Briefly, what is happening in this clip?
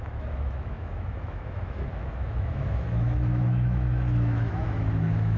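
Street traffic noise with a vehicle engine running nearby.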